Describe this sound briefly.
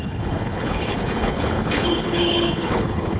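Busy city street traffic thick with cycle rickshaws, heard from a vehicle moving through it.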